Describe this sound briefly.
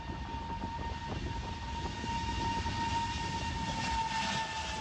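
Airliner's jet engines at takeoff power.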